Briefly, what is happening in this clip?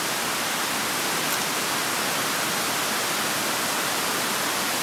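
Water pouring over a stepped stone weir: a steady, even rushing hiss that does not change.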